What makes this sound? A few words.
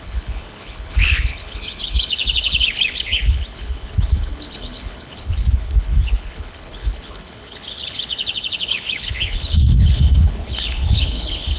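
songbird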